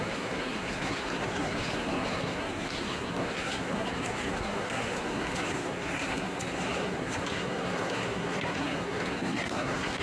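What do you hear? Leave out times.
Steady hubbub of a crowd of visitors inside a large, echoing stone church, with scattered small clicks and knocks through it.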